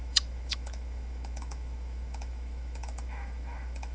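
Scattered clicks of a computer keyboard and mouse during drawing, one sharper click about half a second in, over a steady low hum. Near the end, faint muffled dog barking comes from elsewhere in the house.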